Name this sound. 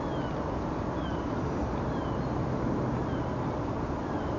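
bird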